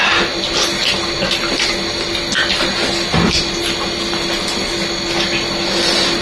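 Close-miked eating of chicken feet: chewing and gnawing with scattered small wet clicks and smacks. There is a short noisy burst at the start and a low bump about three seconds in, over a faint steady hum.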